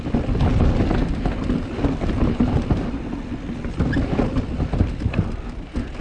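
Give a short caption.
Specialized Status full-suspension mountain bike descending a rocky forest trail at speed: a continuous rattle of knobby tyres over dirt and loose stones, dense with knocks and clatter from the bike as it runs over rocks.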